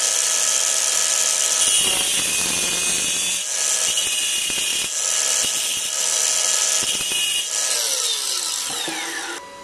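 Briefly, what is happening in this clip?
Angle grinder with a thin cut-off wheel cutting slots into a steel disc, a high-pitched grinding hiss that comes and goes in strength as the wheel bites the metal.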